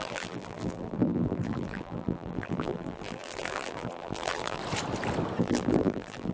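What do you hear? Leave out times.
Wind buffeting the microphone and water slapping against a small boat, with short irregular splashes from a hooked bass thrashing at the surface beside the hull.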